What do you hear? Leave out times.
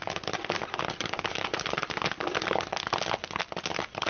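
Corn kernels popping in woks of hot oil.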